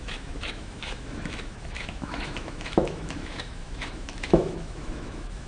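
Flexible slicker brush raking through a maltipoo's long, curly coat in short repeated strokes, about two or three a second. Two louder knocks land about two and a half seconds in and again a second and a half later.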